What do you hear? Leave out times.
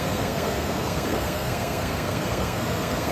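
Floodwater from an overflowing bayou rushing past in a steady, unbroken noise.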